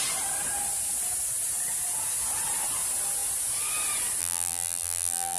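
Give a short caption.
Waterfall rushing in a steady, loud hiss of falling water and spray, with faint voices of a crowd calling out behind it.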